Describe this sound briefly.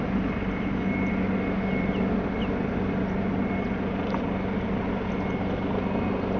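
Leonardo AW139 helicopter running on the ground.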